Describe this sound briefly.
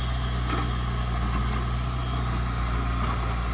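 Caterpillar crawler excavator's diesel engine running steadily under hydraulic load, its pitch shifting as the machine digs, swings and dumps.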